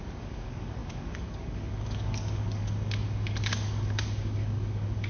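Small scattered clicks and ticks of a snap-off knife blade and fingers working vinyl wrap film on a loose door handle, over a low steady hum that grows a little louder about one and a half seconds in.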